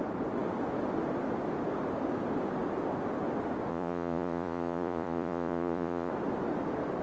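Deep white noise for sleep: a steady, even hiss with no changes or events, low and muffled, its treble rolled off.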